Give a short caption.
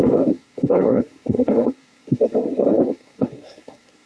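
Montblanc Le Petit Prince fountain pen with a fine nib scratching across notebook paper while writing Korean characters: short bursts of pen strokes broken by brief pauses between characters.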